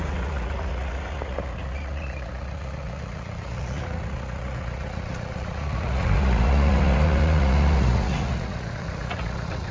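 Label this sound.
tractor engine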